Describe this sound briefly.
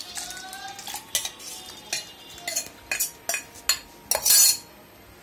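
Stainless steel spoon and pot clinking and scraping against a steel mixer-grinder jar as a cooked onion-tomato mixture is spooned and poured in: a run of clinks with short metallic ringing.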